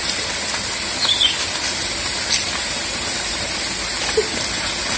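Steady outdoor background hiss, with a faint high chirp about a second in and a short faint tone near the end.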